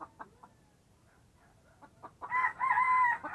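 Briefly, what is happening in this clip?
Chickens clucking quietly in short notes.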